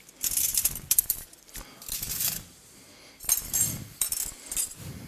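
Dishes and cutlery clinking and clattering as plates are handled and set out for plating, in several short bursts of clinks.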